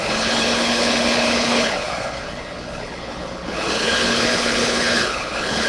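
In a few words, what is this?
hair dryer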